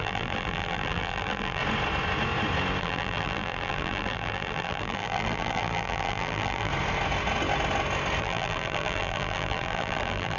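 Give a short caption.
An engine idling steadily at an unchanging pitch.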